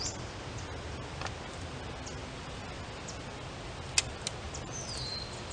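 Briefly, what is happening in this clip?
High-lift farm jack clacking as its handle is pumped to pull a fence post.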